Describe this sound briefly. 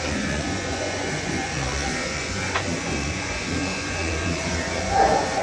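Cordless electric dog clippers buzzing steadily as they shear a Labradoodle's coat, with a couple of faint clicks.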